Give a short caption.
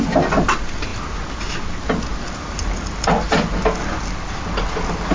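Small pointed paper snips cutting cardstock around a curved shape.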